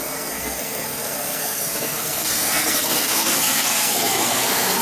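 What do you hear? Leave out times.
CNC plasma cutter torch cutting 3/16-inch steel plate.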